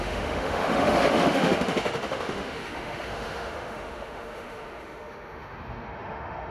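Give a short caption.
Train horn sounds one short blast.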